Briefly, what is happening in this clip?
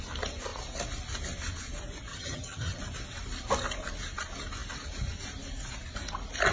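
Water in a bathroom sink splashing and sloshing as hands wash a small animal in it, with scattered drips and small splashes.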